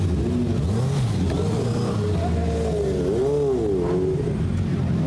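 Several sport motorcycle engines revving, their pitch rising and falling again and again as the bikes ride off slowly.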